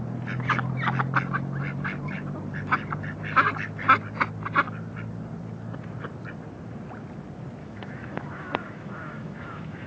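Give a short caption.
White domestic ducks quacking.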